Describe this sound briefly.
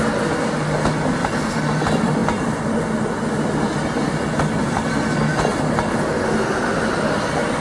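A long passenger train passing slowly, its wheels clicking over rail joints, with a low hum that swells and fades as the carriages go by.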